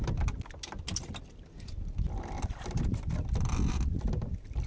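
Wind rumbling unevenly on the microphone, with scattered light clicks and knocks.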